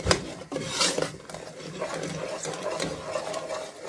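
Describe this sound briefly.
Steel ladle stirring and scraping gram flour (besan) as it roasts in oil in a metal pot, with irregular clinks of the ladle on the pot over a light sizzle. The besan is being fried until it turns brown, the first stage of making kadhi.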